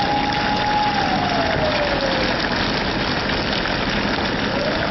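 Muddy water forced up by soil liquefaction, gushing and running steadily along a roadside gutter. Over it a siren wails slowly, falling away about two seconds in and rising again near the end.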